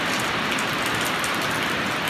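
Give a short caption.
Steady hiss of heavy rain falling on the roof, with a fine crackle of drops throughout.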